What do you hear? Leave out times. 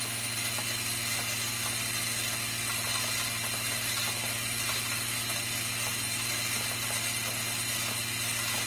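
Vibratory bowl feeder running: a steady low hum from its drive under a continuous rattle and clatter of small metal rings jostling around the bowl's spiral track and along the outlet rail.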